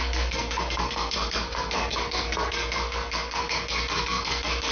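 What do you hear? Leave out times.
A fork beating an egg in a small plastic bowl.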